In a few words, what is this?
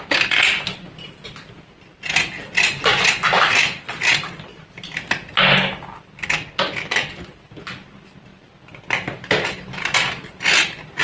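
clay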